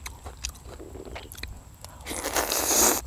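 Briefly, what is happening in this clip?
Close-up eating sounds of a man chewing and biting braised pork leg, roast duck and fresh greens: wet smacks and small crunches throughout.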